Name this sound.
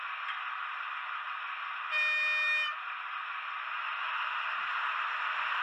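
model locomotive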